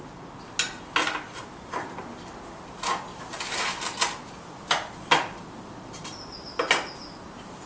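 Steel drawknife blade with a C-clamp on it set down on brick supports in a metal tray, clinking and knocking against the tray and bricks as it is placed and adjusted. A string of separate sharp clinks, with a quick cluster about three and a half seconds in.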